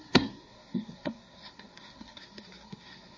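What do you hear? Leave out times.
Rubber mallet knocking on a wooden beehive body.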